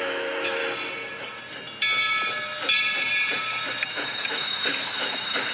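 Steam locomotive whistle sounding over a steady hiss of steam, with a new, higher blast starting about one and a half seconds in. Faint regular chuffing beats from the engine run under it as the train departs.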